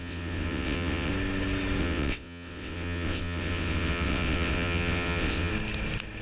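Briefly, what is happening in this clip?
Sport motorcycle engine running under way.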